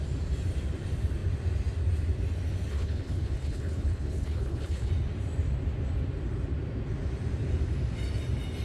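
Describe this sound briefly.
Double-stack intermodal freight cars rolling by: a steady, heavy low rumble of steel wheels on rail.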